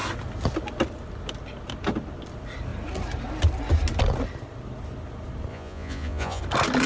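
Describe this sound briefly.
Car running, heard from inside the cabin as it is driven off: a steady low rumble.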